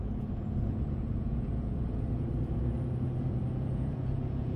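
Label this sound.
truck engine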